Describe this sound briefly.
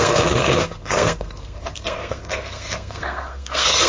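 Close-miked eating of hot and sour glass-noodle soup: repeated slurps of chewy glass noodles and broth from a bowl, with chewing between them.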